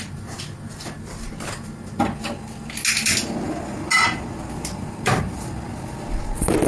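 Kitchenware being handled: scattered clicks and knocks, a brief metallic clink about three and a half seconds in, and a quick louder clatter near the end.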